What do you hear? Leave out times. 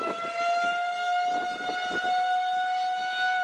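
Federal Signal 2001-SRNB rotating electromechanical outdoor warning siren sounding the attack signal: its pitch slides up and down in slow wails, about three cycles here. The sound swells and fades as the turning horn sweeps past.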